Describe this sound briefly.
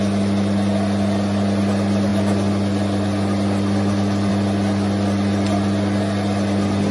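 Handheld electric polisher running steadily as its pad works a polished black marble wall, giving a steady low motor hum.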